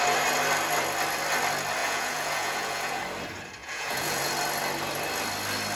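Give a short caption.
An electric power tool running under load on metal parts of the truck chassis.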